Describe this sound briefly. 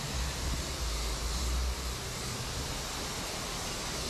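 High-pressure wash lance at a self-service car wash spraying a steady, loud hiss of water onto a road bike, with intermittent low rumbling underneath.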